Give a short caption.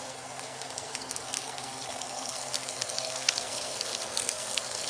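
Spice-rubbed beef short ribs searing in butter in a hot skillet: a steady sizzle thick with small crackles and pops.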